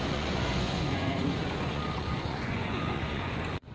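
Steady noise of road traffic with a low rumble, cutting off abruptly near the end.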